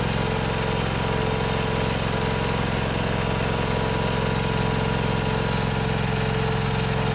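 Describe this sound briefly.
A stone splitter's small engine running steadily to drive its hydraulic pump.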